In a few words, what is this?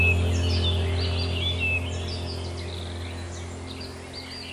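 birds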